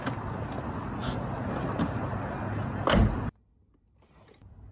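Porsche 986 Boxster's driver door being opened with small clicks, then shut with a single loud thud about three seconds in. The sound drops suddenly to near silence just after.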